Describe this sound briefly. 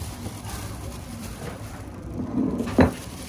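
Food sizzling over a steady hiss.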